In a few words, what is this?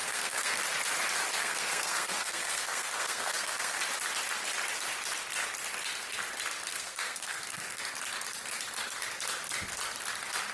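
audience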